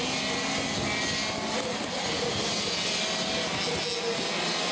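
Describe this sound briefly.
Racing kart engines running on a circuit, several heard at once, their pitch rising and falling as they accelerate out of and slow into corners.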